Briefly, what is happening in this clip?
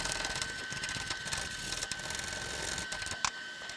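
Hand-held wire brush scrubbed back and forth over rusty sheet steel in a car's rear-window channel, a light scratchy rasping with many small ticks, cleaning rust and weld spatter off the metal.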